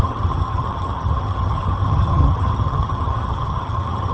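Steady low electrical hum with a faint hiss: the recording's background noise floor between stretches of speech.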